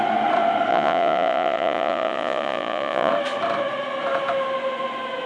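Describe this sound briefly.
Traction motors of a JR East E231-series electric train whining under the floor, several tones falling steadily in pitch as the train slows before a station stop.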